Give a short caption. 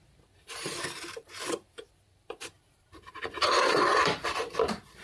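Intermittent rubbing and scratching from a felt-tip marker drawn along a try square across carpet, with the square sliding and being set down on the carpet and fibreboard.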